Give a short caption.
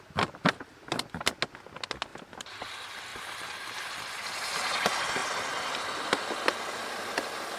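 Plastic cooking pouch rustling and clicking as it is sealed.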